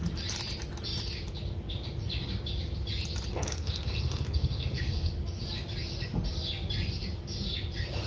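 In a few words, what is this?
bird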